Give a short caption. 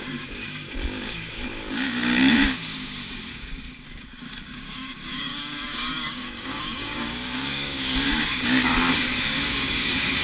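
A motocross dirt bike's engine heard at close range from a helmet camera while riding, revving up and dropping back over and over with throttle and gear changes. A few sharp knocks from the track come through.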